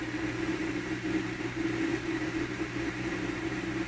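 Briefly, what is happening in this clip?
A steady mechanical hum with a low drone, running evenly throughout.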